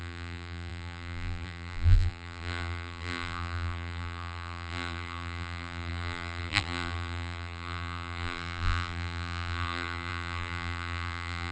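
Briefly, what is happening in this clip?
A dirt bike's engine running as it rides a rough dirt trail, heard from a camera on the bike, with an uneven low rumble and a few sharp knocks.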